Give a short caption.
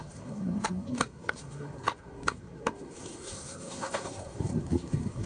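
Chef's knife chopping a red onion on a wooden chopping board.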